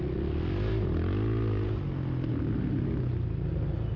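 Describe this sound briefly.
Sport quad's engine at racing speed, its pitch climbing and dropping again and again as it revs up through the gears and backs off for corners, with a steady rush of wind and road noise.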